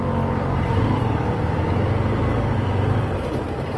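Motorcycle engine running at low speed while the bike rides along a road: a steady low hum over road noise, a little louder in the middle.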